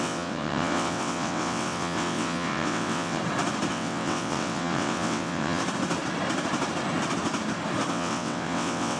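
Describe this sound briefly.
Level-crossing bells ringing as a CN freight train's diesel locomotives approach and pass, the train noise growing louder.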